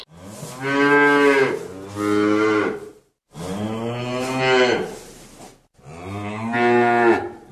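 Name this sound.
animal calls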